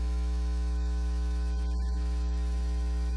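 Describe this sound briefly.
Steady electrical mains hum: a low hum with a buzzy ladder of overtones, unchanging throughout.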